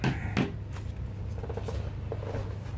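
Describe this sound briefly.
Scissors snipping through folded sheets of coloured paper, in several short runs of crisp cuts with pauses between them.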